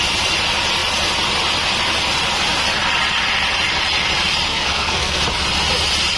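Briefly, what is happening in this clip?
Taiwanese bandsaw mill running steadily, a low motor hum under the hiss of the blade.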